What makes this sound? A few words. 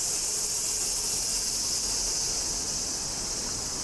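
cicada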